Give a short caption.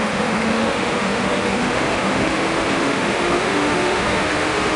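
Palatov D2EV electric race car running on chassis dyno rollers, the noise building steadily.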